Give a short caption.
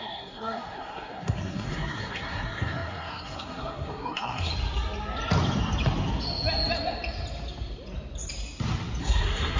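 Volleyball play in a gymnasium: several sharp smacks of the ball being struck and hitting the court, with players' voices calling out, all echoing in the large hall.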